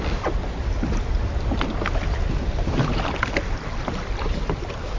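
Wind buffeting the microphone and water slapping against a drifting jet ski, with scattered light clicks and knocks.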